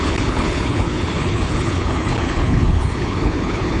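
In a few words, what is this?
wind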